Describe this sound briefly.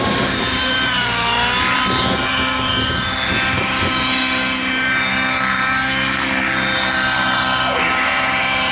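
Engine of a radio-controlled model aircraft running steadily as the model makes repeated low passes, its pitch dropping each time it goes by.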